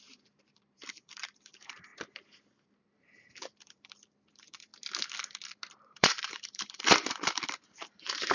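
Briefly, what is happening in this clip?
Trading-card pack wrappers crinkling and tearing as packs are handled and torn open by hand. A few light clicks of handling come first.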